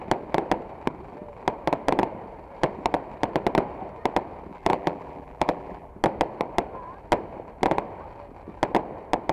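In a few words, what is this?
fireworks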